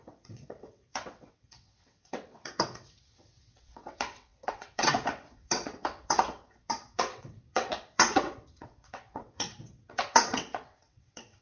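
Cooked tomatoes being handled in a metal pot: an irregular run of short wet squishes and clicks as fingers pull the soft pulp and skins apart, busiest in the middle.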